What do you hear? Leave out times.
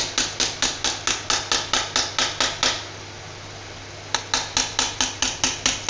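Steel ladle tapping rapidly on a perforated steel boondi plate full of gram-flour batter, knocking the batter through the holes as drops into the frying oil.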